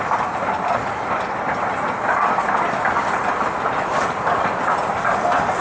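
Train running along the line: a steady rumble with the clatter of wheels on the rails.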